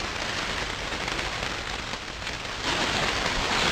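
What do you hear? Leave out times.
Beef burger patties sizzling on the hot grate of a kamado grill.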